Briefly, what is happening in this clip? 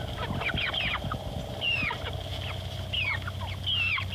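A flock of chickens clucking and calling, with many short calls overlapping throughout, over a steady low hum.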